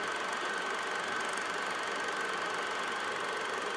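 Old film projector running: a steady mechanical whir with a fast, even clatter.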